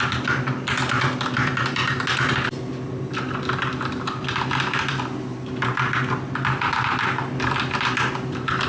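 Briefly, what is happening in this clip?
Typing on a keyboard.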